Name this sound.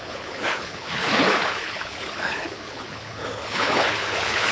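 water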